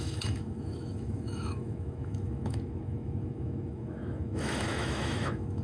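One breath blown out over a forkful of hot cake to cool it, lasting about a second, a little past the middle. A sharp click comes near the start, over a steady low hum.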